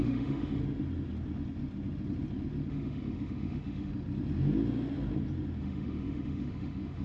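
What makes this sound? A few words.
car engine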